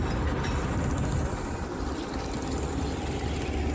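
Motorboat engine running steadily as the boat moves along the river, a constant low rumble.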